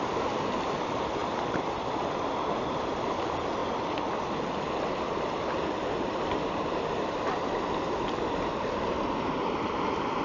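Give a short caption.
Shallow mountain river running fast over a bed of stones and gravel, a steady rushing of water.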